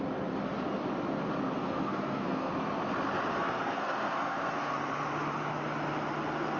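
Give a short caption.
School bus driving away, its engine and road noise running steadily and slowly growing fainter as it leaves.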